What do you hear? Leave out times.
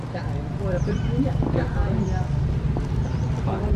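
Voices of people talking in the background.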